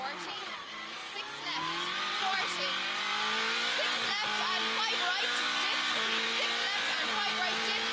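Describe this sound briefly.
The twin-cam four-cylinder engine of a Toyota Corolla Twin Cam rally car pulls hard away from a standing start, heard from inside the cabin.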